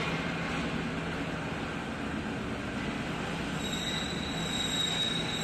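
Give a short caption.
Passenger train coaches rolling along the platform with a steady low rumble.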